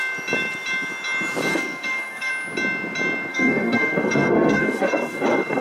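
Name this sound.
crossing bell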